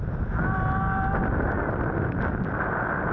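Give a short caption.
Wind buffeting the microphone and water rushing and spraying as an inflatable tube is towed at speed behind a boat.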